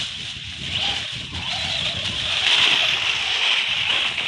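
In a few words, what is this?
RC truck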